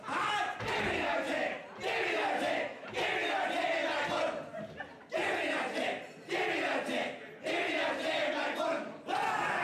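A group of men shouting a haka-style chant in unison, in short barked phrases about a second long, one after another.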